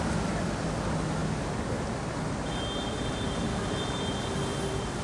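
Motorcycles running through floodwater on a street, their engines under a steady wash of splashing water and traffic noise.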